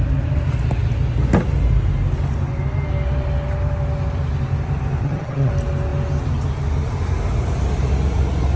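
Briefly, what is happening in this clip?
Low steady hum of a stationary 2021 GMC Yukon XL idling.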